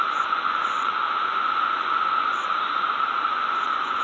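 Steady static-like hiss, even and unchanging throughout.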